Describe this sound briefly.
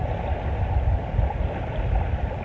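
Steady rushing noise of small surf washing onto a sandy beach.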